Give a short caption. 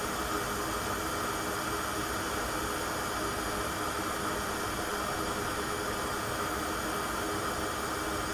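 Steady hiss like a fan or blowing air, with a few faint steady hum tones under it, unchanging throughout.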